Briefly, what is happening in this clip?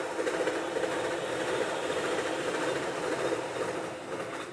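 Train passing by.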